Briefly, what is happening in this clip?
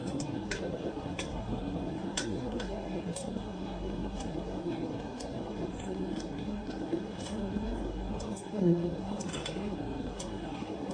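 A metal fork clinking and scraping against a plate during a meal, in scattered short clicks.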